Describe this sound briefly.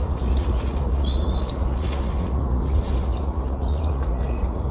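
Wild songbirds calling.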